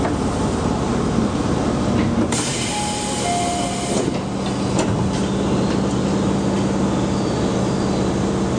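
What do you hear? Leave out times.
Electric local train running on the rails, heard from inside the leading car: a steady rumble of wheels and running gear.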